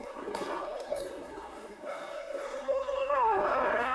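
A dog whining in long, wavering, high notes, louder and more varied near the end: the excited whining of a dog straining to reach its handler when called.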